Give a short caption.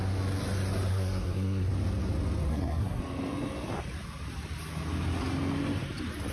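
Road traffic.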